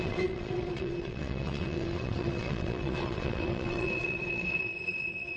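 Freight cars rolling past: steel wheels rumbling and clicking over the rail joints, with a steady wheel squeal and a second, higher squeal that joins in a little past halfway.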